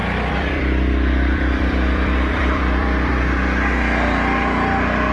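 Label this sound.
boat engine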